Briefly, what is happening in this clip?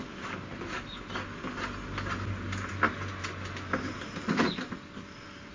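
Scattered light clicks and knocks of hands handling a model hydroplane's plastic hull and hatch.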